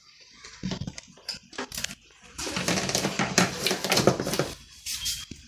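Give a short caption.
Small clicks and knocks of things being handled on a salon counter.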